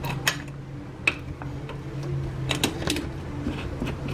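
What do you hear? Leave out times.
Scattered metal clicks and clinks.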